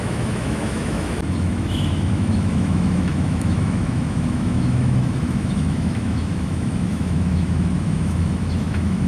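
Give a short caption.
Steady low rumble of a running engine.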